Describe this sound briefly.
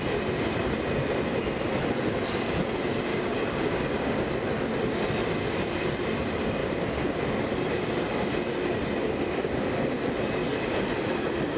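Russian Railways passenger coaches rolling past on the rails as the train pulls out of the station: a steady noise of wheels on track, with faint steady whining tones through it.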